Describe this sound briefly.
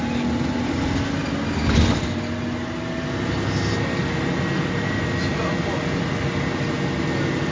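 A Plaxton Centro single-deck bus's diesel engine and drivetrain, heard from inside the passenger cabin while it drives, with a steady drone and whining tones that rise and fall in pitch as it accelerates and changes gear.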